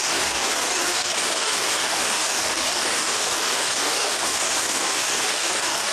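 Creek flowing: a steady rush of running water.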